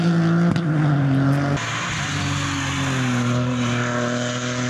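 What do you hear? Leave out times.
Ford Fiesta rally car's engine running hard at high revs as it drives a stage, over a hiss of tyres on wet tarmac.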